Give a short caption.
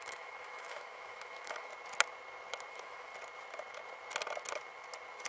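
Crinkling and rustling of plastic, with clatter and clicks of LEGO pieces being handled and fitted together.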